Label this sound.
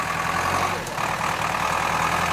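truck engine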